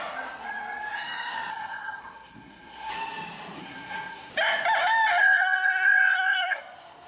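Rooster crowing twice. A first crow comes near the start; about four and a half seconds in comes a much louder crow of about two seconds, held level before it drops off.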